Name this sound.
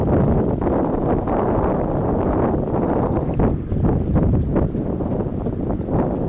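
wind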